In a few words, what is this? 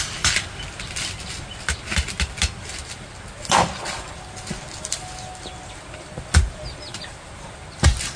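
machete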